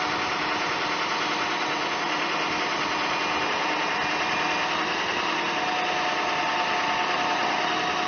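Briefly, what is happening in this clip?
Ford 6.0L V8 turbo diesel engine running steadily at idle.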